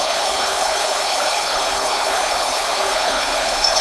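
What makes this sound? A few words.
CNC router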